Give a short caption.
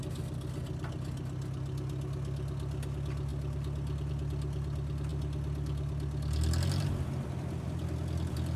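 Ford 641 Workmaster tractor's four-cylinder gasoline engine running as the tractor drives off.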